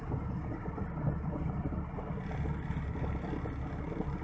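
Hyundai Santro's petrol engine idling steadily at about 900 rpm with the AC compressor on as a load, heard from inside the cabin. The even idle shows the idle speed control actuator holding the revs under the AC load.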